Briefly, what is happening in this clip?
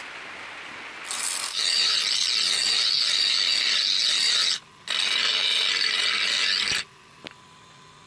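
Electric grinder running while a steel knife blade is pressed against its spinning wheel, grinding the blade, in several short cuts that stop and start abruptly.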